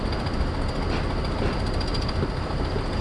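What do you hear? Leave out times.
Heritage diesel locomotives working hard, with a steady heavy engine rumble.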